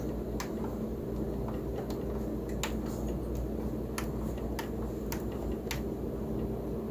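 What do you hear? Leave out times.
Technics SL-6 turntable's program-select push buttons clicking as they are pressed one after another: about a dozen sharp, irregularly spaced clicks over a low steady hum.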